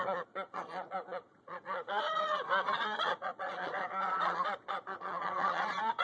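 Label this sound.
goose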